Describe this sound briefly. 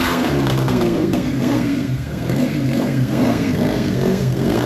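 Crossfire RM 250 dirt bike engine and exhaust running at a standstill.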